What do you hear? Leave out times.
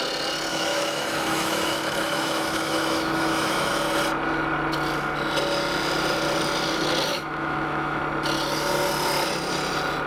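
Wood lathe spinning a black walnut blank while a handheld turning tool cuts it: a steady scraping hiss over the machine's hum, briefly broken several times as the tool comes off the wood.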